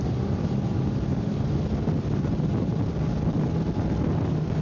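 Wind rushing over the microphone, with the steady drone of the Blazer Bay 2220 GTS bay boat's outboard motor and hull beneath it, during a high-speed run. The pitch holds steady throughout.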